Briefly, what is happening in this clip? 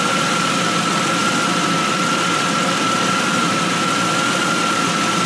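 2005 Chevy Uplander's 3.5-litre V6 idling steadily, with a steady high-pitched whine over the engine noise.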